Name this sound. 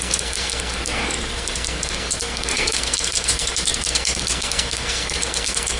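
computer keyboard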